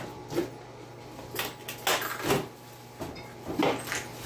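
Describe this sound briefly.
Irregular knocks and metallic clanks as a stainless-steel chicken plucker drum is handled and pulled free of its cardboard and foam packing, over a steady low hum.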